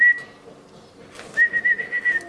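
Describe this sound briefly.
A warbling whistle held at one pitch.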